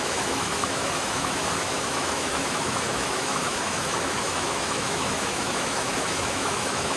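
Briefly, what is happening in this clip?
Small waterfall pouring into a shallow rock pool: a steady rush and splash of falling water.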